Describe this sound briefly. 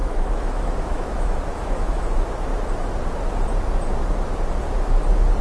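Steady outdoor background noise, mostly a low wind rumble on the microphone.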